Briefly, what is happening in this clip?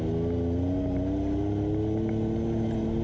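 ATV engine running under changing throttle, its pitch rising and falling again and again as the machine speeds up and slows down.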